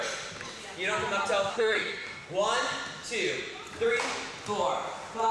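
A person's voice, its pitch gliding up and down in phrases of about a second each.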